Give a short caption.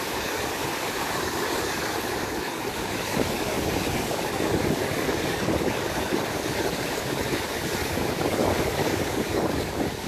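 Surf breaking and washing up onto a sandy beach: a steady rushing noise that swells and eases.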